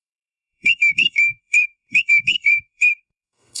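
A short whistled tune: two matching phrases, each of four quick notes followed by a single held note, with soft low thumps under the notes.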